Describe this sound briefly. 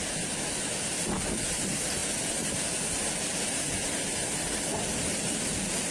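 Violent storm of torrential rain and hail driven by strong wind: a dense, steady rush that grows slightly louder as the squall thickens.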